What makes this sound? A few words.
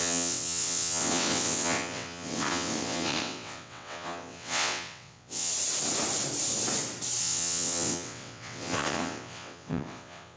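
paint sprayer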